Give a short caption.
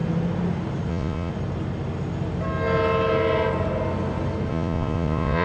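Nathan K5LA five-chime air horn on an approaching Coaster cab car, sounding three long chords with a brief one before the last: the long-long-short-long grade-crossing signal. Under it runs a steady low rumble.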